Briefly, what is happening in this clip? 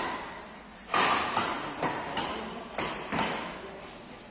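Badminton rackets striking a shuttlecock in a fast doubles rally.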